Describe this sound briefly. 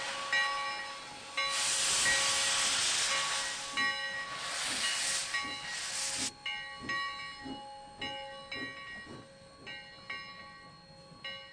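Sierra Railway No. 3, a 4-6-0 steam locomotive, sounds a few short blasts on its steam whistle.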